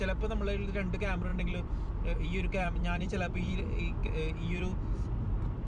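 A man talking inside a moving car, over the steady low rumble of road and engine noise in the cabin.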